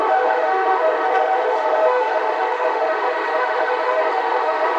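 A freight locomotive's air horn sounding one long, steady blast that starts abruptly and lasts about six seconds.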